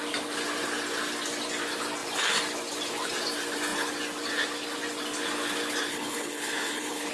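Steady background hiss with a faint low hum, broken by one short, loud rushing burst about two and a half seconds in.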